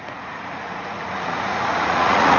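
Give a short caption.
A Hyundai i20 Coupé with a 1.0 T-GDI turbo petrol engine driving past on an open road.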